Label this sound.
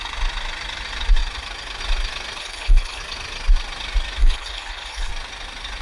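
truck engine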